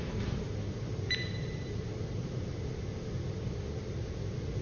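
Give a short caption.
Library room ambience: a steady low rumble.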